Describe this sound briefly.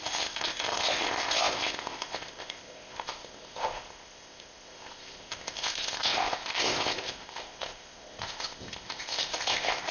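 Foil trading-card pack wrappers being torn open and crinkled by hand, one pack after another.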